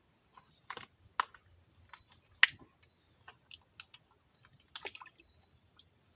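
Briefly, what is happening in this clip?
Mostly quiet, with scattered faint sharp clicks and knocks.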